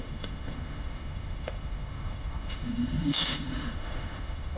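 Hand-sewing sounds: a few faint clicks of needle and fabric handling, and a short swish about three seconds in as thread is drawn through the cloth.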